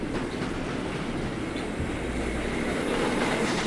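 Steady running noise of a moving passenger train heard from inside a compartment, a low rumble of wheels on the rails.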